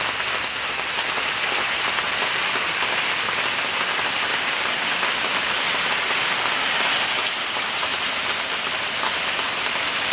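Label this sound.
rain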